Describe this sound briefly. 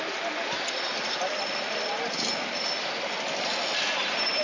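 Steady road and engine noise heard from inside a moving vehicle.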